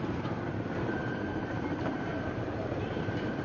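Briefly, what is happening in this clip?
Small gasoline engines of Tomorrowland Speedway cars running steadily, with people's voices in the background.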